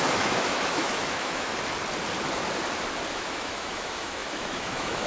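A steady, even rushing hiss with no tones or distinct events, easing off slowly.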